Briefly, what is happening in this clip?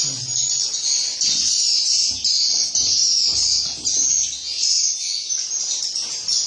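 Swiftlets chirping and twittering densely and without a break, high-pitched.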